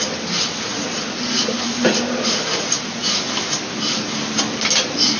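Wide-tooth plastic comb drawn up through damp, moisturized natural hair: faint, repeated scratchy strokes, a few a second.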